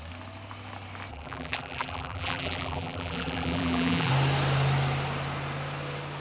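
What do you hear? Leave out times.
1994 Range Rover Classic's 3.9-litre Rover V8 idling.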